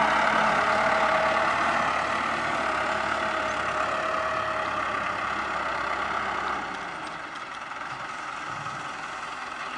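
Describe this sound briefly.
Engine of a sugarcane grab loader running as the loader drives and lifts a load of cane.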